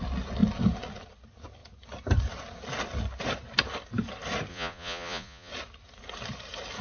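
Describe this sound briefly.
Crinkling and rustling of a plastic ground sheet.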